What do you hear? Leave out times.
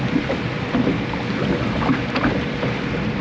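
Water lapping and slapping against a fishing boat's hull, with wind on the microphone, a faint steady hum and a few sharp knocks.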